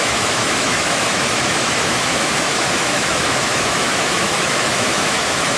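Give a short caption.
Waterfall: water cascading down a rock face, a steady, unbroken rushing noise.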